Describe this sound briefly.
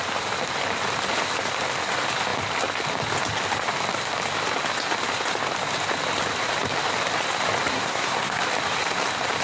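Steady rain falling on a tent, thick with the ticks of single drops, with a faint steady high tone underneath.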